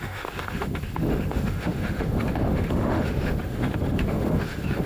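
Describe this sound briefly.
Runners' footfalls on a country lane, with wind rumbling on the camera's microphone.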